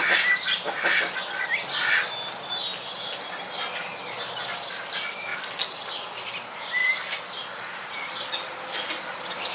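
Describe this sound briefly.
Domestic chickens clucking and chirping softly while they peck, with scattered short sharp taps.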